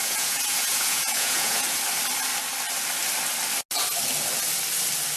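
Washed fenugreek leaves sizzling loudly in hot oil in an aluminium kadai, giving a steady hiss as the water clinging to the leaves hits the oil, while they are turned with a steel spatula. The hiss breaks off for an instant about four seconds in.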